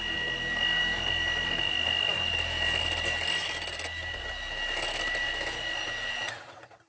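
Electric hand mixer running steadily with a high whine, its twin beaters whisking a thin milk custard mixture in a glass bowl. The sound cuts off suddenly near the end.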